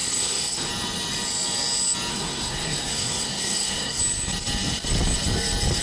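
Benchtop band saw running steadily with a constant high whine, its blade cutting a small piece of thin wood. The sound gets heavier and fuller about four and a half seconds in.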